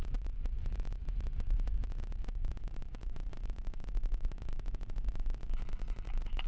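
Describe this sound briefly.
A vehicle driving along a rough, muddy dirt track, heard from on board: a loud, steady low rumble of engine and tyres.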